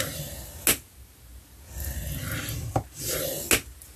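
Scoring stylus drawn along the grooves of a plastic score board, pressing a fold line into manila file-folder card: faint scraping strokes, with two sharp clicks, one about a second in and one near the end.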